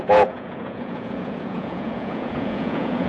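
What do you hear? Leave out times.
Steam whistle of Victorian Railways Y class 0-6-0 locomotive Y112.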